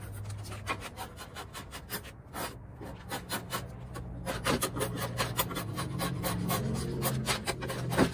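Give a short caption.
Drawknife shaving wood off a square 2x4 stud oar shaft to round it.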